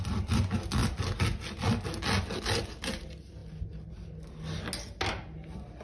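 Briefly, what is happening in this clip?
A knife sawing through the crisp crust of a round whole-wheat loaf.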